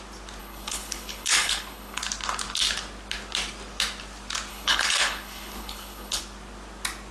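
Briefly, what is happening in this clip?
Crinkling and crackling of a Kinder Joy egg's plastic shell and foil seal being peeled open by hand.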